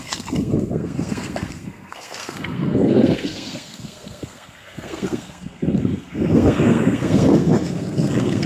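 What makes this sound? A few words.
wind noise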